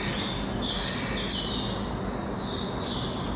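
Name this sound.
birds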